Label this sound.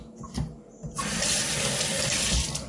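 water tap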